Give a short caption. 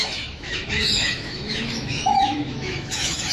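Many ringneck parakeets squawking and chattering in an aviary, calls overlapping one after another.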